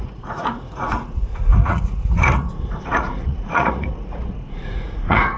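Threaded tongue adjuster being turned out with a hand wrench: a short metallic scrape with each stroke, about every two-thirds of a second. One sharp metal clank near the end.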